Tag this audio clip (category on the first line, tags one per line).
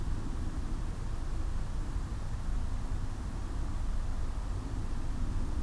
Soundscapes > Nature
phenological-recording
alice-holt-forest
natural-soundscape
nature
soundscape
meadow
field-recording
raspberry-pi